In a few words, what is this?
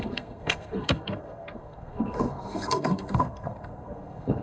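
fishing gear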